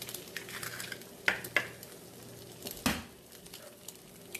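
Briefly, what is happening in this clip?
Eggs frying in a hot nonstick pan in a little leftover bacon fat.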